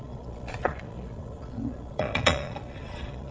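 Metal kitchen tongs knocking and clinking against a cooking pot as a beef shank is set into the water: one sharp click about a second in, then a louder cluster of clinks around the middle.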